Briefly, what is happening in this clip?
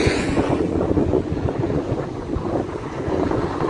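Street ambience: steady wind rumble on the microphone over passing traffic.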